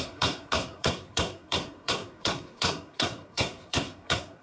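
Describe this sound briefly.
Hammer blows shaping sheet steel over a former clamped in a bench vise.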